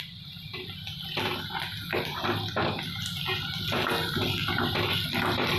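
Chopped onion sizzling in hot oil in a non-stick kadhai, with a wooden spatula scraping and knocking against the pan as it is stirred, irregularly and more briskly from about a second in.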